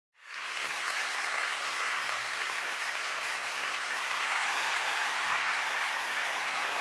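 A large crowd applauding. The clapping starts suddenly after half a second of dead silence, holds steady, and swells a little from about halfway through.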